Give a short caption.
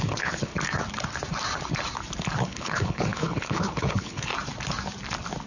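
Pug licking a lollipop-style chew treat on a stick.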